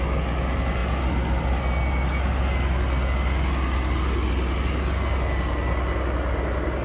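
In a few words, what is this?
heavy machinery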